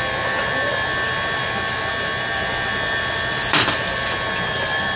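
Eheim Everyday automatic fish feeder's small electric motor turning its food drum through a feeding rotation, a steady whine. A sharp click about three and a half seconds in, around when the pellets drop out onto the table.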